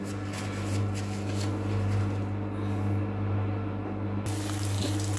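Eggs and sliced mushrooms frying in a non-stick pan: a soft, steady sizzle over a steady low hum. The sizzle turns suddenly brighter near the end.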